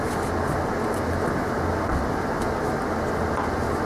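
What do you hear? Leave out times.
Playing cards being handled: a brief run of soft rapid ticks as packets are pushed and riffled together.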